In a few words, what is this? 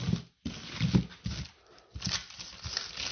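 paper wrapping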